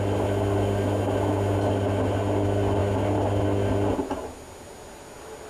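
Hotpoint Ultima WM72 washing machine's drum motor humming steadily as the drum turns during a boil wash, then cutting off about three and a half seconds in as the drum stops.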